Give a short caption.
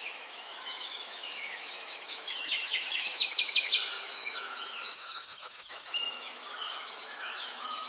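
Songbirds chirping.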